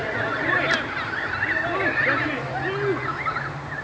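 Many overlapping voices of players and spectators shouting and calling across the ground, with no clear words, and one sharp click about a second in.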